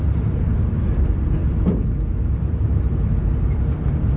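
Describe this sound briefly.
Ferry engine running with a steady low hum.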